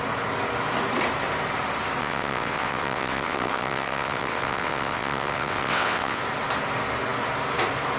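Steady rushing noise of kitchen fans with a low hum running under it. A few light clicks and knocks of pots and utensils come through it, the clearest about two-thirds of the way in.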